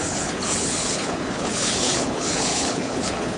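Cabin noise of a Boeing 737-800 rolling on the ground: a steady loud rumble, with a rush of rattling noise about once a second.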